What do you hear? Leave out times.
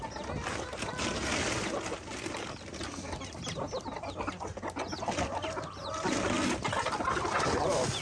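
A flock of chickens clucking and calling in irregular bursts.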